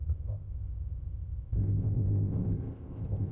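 A truck's engine running at a steady low idle hum; about one and a half seconds in it switches abruptly to a louder, rougher rumble of the truck on the move.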